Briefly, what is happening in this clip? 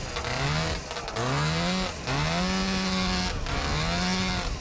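Two-stroke snowmobile engine under way on a trail, its revs climbing and dropping back over and over as the throttle is worked, with wind and bumps buffeting the microphone.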